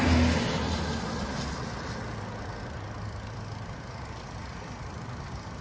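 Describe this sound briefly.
Cars passing one after another on a wet street: three swells of engine and tyre hiss that rise and fade, the third fainter, over a steady low traffic rumble.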